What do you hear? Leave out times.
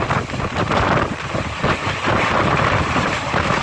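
Passenger train running along the track, heard from an open carriage doorway: a steady rumble and rattle of the carriage and its wheels on the rails.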